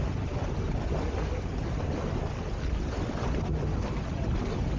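Wind buffeting the microphone over the rush of water along a sailing catamaran's hulls: a steady noise, heaviest in the low end.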